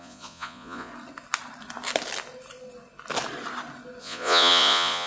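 Small clicks and soft crinkling of a vinyl zip pouch being fiddled with by hand, its zip slider being worked on a zip that has come apart. About four seconds in there is a louder rasping rustle lasting a second or so.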